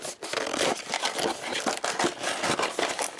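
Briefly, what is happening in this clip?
A hobby knife cuts the tape seal on a cardboard toy box with a few sharp clicks and scrapes.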